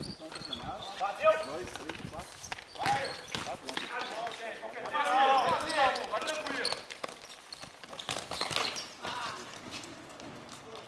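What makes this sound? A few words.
ball kicks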